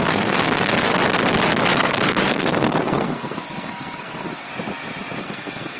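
Wind rushing over the microphone on a moving motorcycle, loud for about the first three seconds, then dropping off sharply to leave the motorcycle's engine running underneath.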